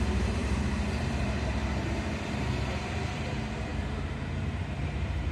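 Westfrankenbahn diesel multiple unit's engine running as the railcar moves off along the platform. It is a steady low hum that slowly grows quieter.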